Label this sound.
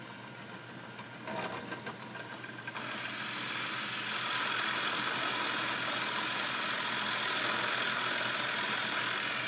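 drill press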